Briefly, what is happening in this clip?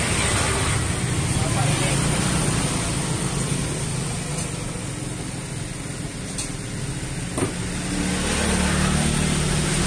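Road traffic passing close by.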